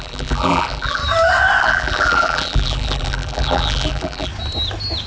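A rooster crowing once, starting about a second in and lasting just over a second, with small birds giving short high chirps throughout.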